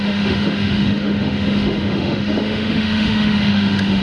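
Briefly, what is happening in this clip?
John Deere 8345R tractor's six-cylinder diesel running steadily under load while pulling a disc cultivator through stubble.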